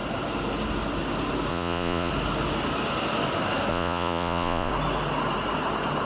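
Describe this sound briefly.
InterCity 125 (Class 43) diesel power car pulling out and accelerating past.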